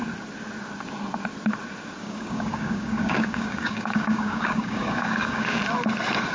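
Small sea waves lapping and slapping against a camera held at the water's surface, with a few sharper splashes, over the faint steady hum of a motorboat engine.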